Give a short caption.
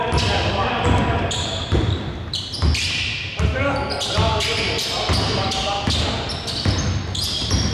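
Basketball game sounds echoing in a large indoor hall: a ball bouncing on the wooden court, short high shoe squeaks and players' voices.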